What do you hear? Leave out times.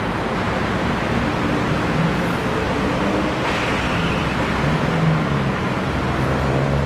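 Steady city road traffic: car and bus engines and tyre noise from a busy street.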